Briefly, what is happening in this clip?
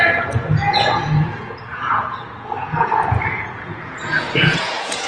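Basketball being dribbled on a hardwood court: a handful of short thumps at uneven intervals.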